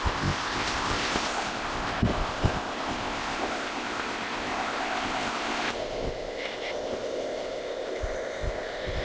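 Steady rushing noise of wind buffeting the microphone, with one sharp knock about two seconds in. The upper hiss thins out abruptly about five and a half seconds in.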